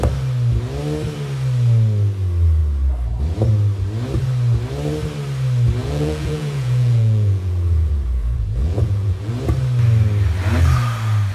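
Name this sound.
car engine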